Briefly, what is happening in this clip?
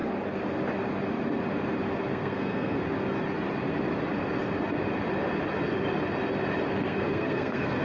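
Old SNCF passenger coaches rolling past and pulling away: a steady rumble of wheels on the rails, with a thin high squeal running through it.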